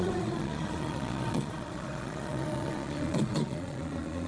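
Eight-wheeled robotic ATV running as it drives and turns: a steady low hum with a whine that wavers up and down in pitch. Four sharp clicks or knocks are heard, about a third of the way in, two close together past the middle, and one near the end.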